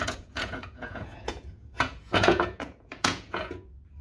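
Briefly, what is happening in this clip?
Quick runs of small metallic clicks and clinks as parts are worked off the cylinder head of a Honda-clone four-stroke engine. The clicks come in two runs.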